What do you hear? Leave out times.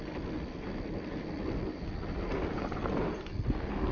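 Mountain bike rolling fast down a dirt trail: knobby tyres rumbling over dirt and leaves.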